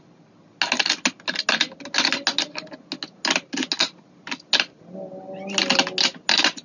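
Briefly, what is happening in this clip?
Plastic makeup compacts clicking and clacking against a clear acrylic organizer as they are set into its slots, in quick clusters of sharp taps with short pauses between.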